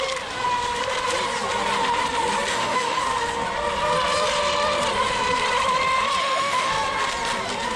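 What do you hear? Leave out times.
Several electric RC racing boats running flat out, their motors giving a steady, overlapping high-pitched whine whose pitch wavers as the boats race.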